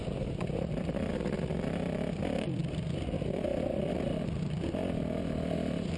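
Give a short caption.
Dirt bike engine revving up and falling back over and over as it is ridden hard around a dirt track, heard on board. The throttle is shut off briefly a few times.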